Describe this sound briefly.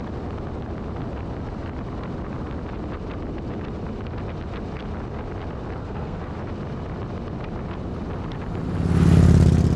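Motorcycle engine running steadily at cruising speed, with wind buffeting the microphone.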